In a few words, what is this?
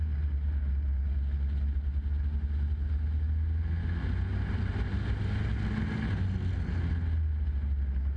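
race truck engine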